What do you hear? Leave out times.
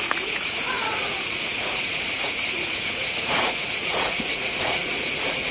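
Steady, high-pitched chorus of insects shrilling without a break, with a few faint taps.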